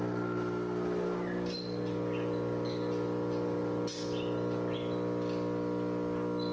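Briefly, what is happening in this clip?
Espresso machine's pump running with a steady hum while a shot is pulled, with a few short high chirps over it.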